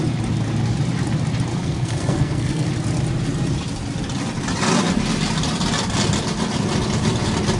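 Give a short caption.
Dirt late model race car engines running in the pits, one car driving past on wet dirt. The sound is steady.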